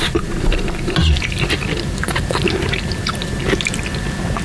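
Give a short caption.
Close-up mouth sounds of a person eating spicy seblak with macaroni and cucumber.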